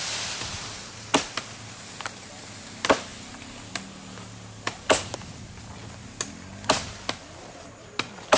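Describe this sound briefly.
Wood being chopped by hand.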